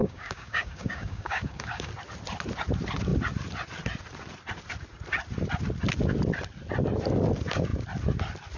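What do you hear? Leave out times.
A Lakeland–Jack Russell terrier cross playing with a football close to the microphone. The dog makes noises in several bursts, among many sharp knocks and scuffs.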